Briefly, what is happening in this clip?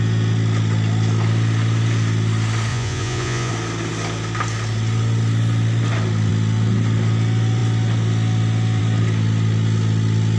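Tata Hitachi mini excavator's diesel engine running at a steady pitch while the machine digs.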